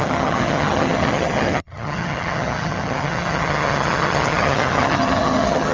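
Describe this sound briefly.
Intercity buses and other heavy traffic passing at speed on a highway: a loud, steady rush of engine and tyre noise.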